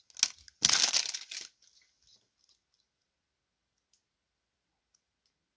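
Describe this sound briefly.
Foil wrapper of a 2017 Topps Update baseball card pack crinkling as it is pulled off the cards, in a few short bursts.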